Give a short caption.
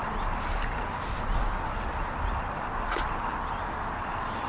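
Steady outdoor background hiss.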